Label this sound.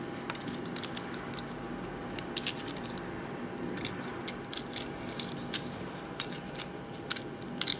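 action figure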